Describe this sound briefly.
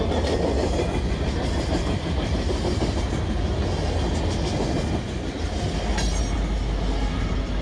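CPKC freight train cars rolling past on the rails: a steady rumble of wheels on track.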